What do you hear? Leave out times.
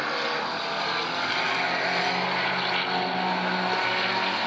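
Dirt-track stock car's engine running hard around the oval, its note rising and falling as it speeds down the straights and eases off through the turns.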